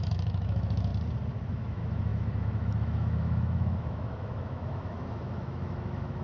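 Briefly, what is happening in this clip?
Road traffic passing over the bridge.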